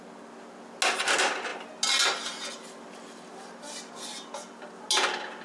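Metal kitchenware clattering as boiled corn and potatoes are scooped from a steel pot with a metal strainer scoop and dropped onto a metal sheet pan: three sharp clatters, about a second in, at two seconds and near the end, with lighter knocks between.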